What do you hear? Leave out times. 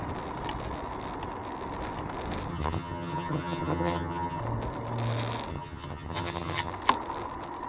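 Road and wind noise picked up by a handlebar-mounted camera on a moving bicycle, with frequent small rattles and knocks from the bars over the pavement.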